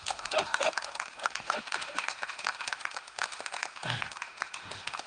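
An audience applauding, with distinct, scattered hand claps, one of them from a man on stage clapping along. A few voices and laughter are briefly mixed in.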